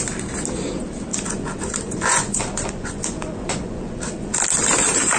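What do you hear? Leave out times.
Packaging being crinkled and torn open by hand, in irregular bursts of crackling with short pauses between them.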